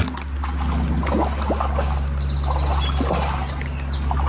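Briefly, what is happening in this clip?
Scattered rustling and small irregular clicks from handling a fishing rod and spinning reel among streamside grass.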